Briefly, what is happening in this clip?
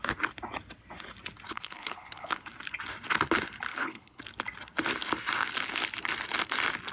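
Scissors cutting into a plastic bubble mailer, with the plastic crinkling, crunching and tearing as it is worked open, in long continuous stretches broken by a short pause.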